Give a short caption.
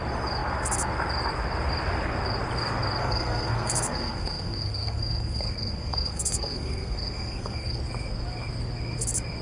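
Low rumble of street traffic with broad background noise.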